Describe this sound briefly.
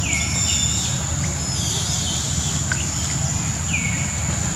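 Outdoor forest ambience: a steady high-pitched insect drone over a low rumble.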